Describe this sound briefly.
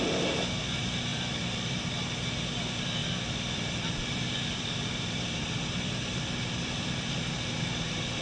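Light propeller plane's engine droning steadily, heard from inside the cabin with air rushing in through the open side window.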